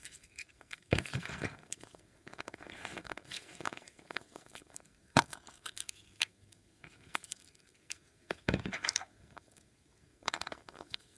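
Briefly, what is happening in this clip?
Thin foil wrapper of a Kinder Surprise chocolate egg being peeled off by hand, crinkling and tearing in irregular bursts, with scattered sharp clicks.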